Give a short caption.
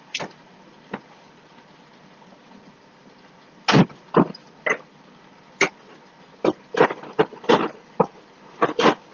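Kitchen clatter.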